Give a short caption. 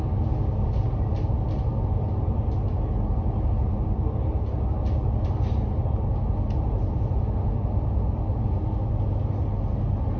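Alexander Dennis Enviro500 MMC double-decker bus cruising at a steady highway speed, heard inside the cabin: a constant heavy low engine and road rumble with a steady drone and occasional faint rattles.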